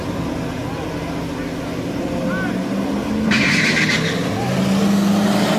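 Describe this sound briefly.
Drag-racing cars' engines revving and accelerating hard down the strip.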